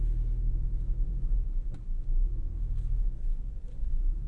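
Low, steady rumble inside the cabin of a 2024 GMC Canyon AT4X AEV crawling slowly off-road, its 2.7-litre turbocharged inline-four running under light load. A single click comes about one and a half seconds in.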